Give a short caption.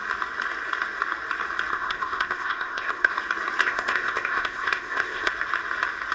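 Sustained applause from a large audience, a dense steady patter of many hands clapping, heard thin and boxy through a television speaker.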